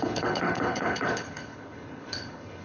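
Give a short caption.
Wire whisk beating thick gram-flour batter in a glass bowl: a few clinks.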